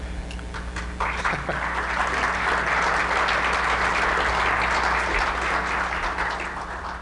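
Audience applauding, starting about one and a half seconds in and fading away near the end, over a steady low hum.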